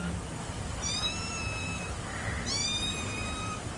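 A kitten mewing twice, high-pitched, each call about a second long and starting with a slight drop in pitch before holding steady.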